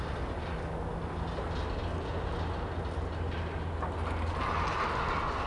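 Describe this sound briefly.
Doppelmayr gondola lift running: the haul rope and cabin grips roll over a tower's sheave wheels in a steady rumbling clatter.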